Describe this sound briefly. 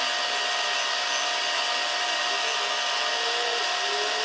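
Milling machine spindle running steadily as an end mill takes a light cut in an aluminum casting, a continuous motor whine with a wavering lower cutting tone.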